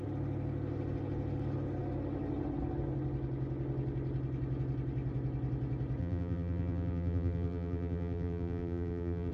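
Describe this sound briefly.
Ford SN95 Mustang GT V8 through an SLP Loudmouth 1 cat-back exhaust, cold-started.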